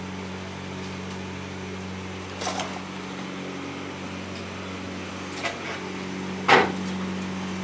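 Steady electric motor hum, most likely the air blower driving a crucible melting furnace, with a few sharp knocks about two and a half, five and a half and six and a half seconds in, the last the loudest.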